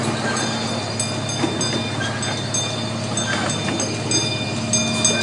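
Miniature railroad train running steadily, heard from aboard: a continuous low rumble of the train and its wheels on the track, with a few faint clicks.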